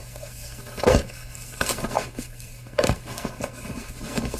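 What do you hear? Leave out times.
Shrink-wrapped cardboard boxes of trading cards being handled and set down on a table mat: irregular knocks and taps with crinkling plastic wrap.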